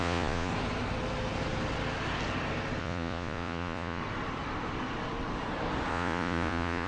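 Road-vehicle noise: a steady rush of motor traffic passing on the road.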